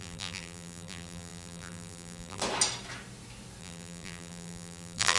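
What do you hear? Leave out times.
Scattered metallic clicks and clanks of a wrench working the bolts that hold the bearing housing arms to a washer's steel outer tub.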